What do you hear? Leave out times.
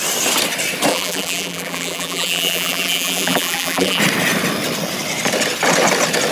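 Two radio-controlled monster trucks racing over a dirt track: their motors whine and their tyres scrabble through the dirt, rising and falling, with several sharp knocks as the trucks come off a ramp and bounce.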